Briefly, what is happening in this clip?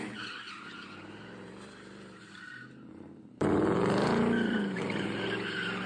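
Ford Mustang GT's 5.0 V8 revving hard up and down during a burnout and donuts, with the tires squealing.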